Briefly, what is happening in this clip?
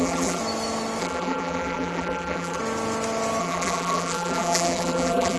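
Steady hum of workshop machinery running.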